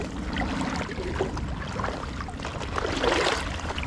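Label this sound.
water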